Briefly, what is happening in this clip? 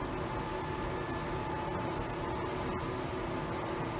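Steady industrial machinery noise in a paper-converting hall: an even mechanical hiss with several steady hums and a higher whine, unchanging.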